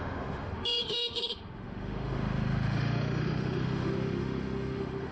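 A vehicle horn beeps three times in quick succession. Then a motor vehicle's engine passes close by, swelling to its loudest and slowly fading away.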